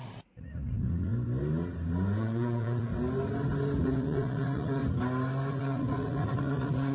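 Toyota Land Cruiser Prado's engine revving up, its pitch rising over about two seconds, then held at steady high revs as the 4x4 pushes through deep mud. The sound begins after a brief gap about half a second in.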